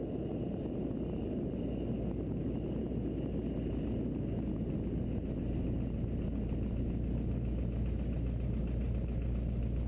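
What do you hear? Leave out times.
Cessna 172R's four-cylinder Lycoming engine idling as the plane rolls out on the runway, its note shifting in pitch a few times.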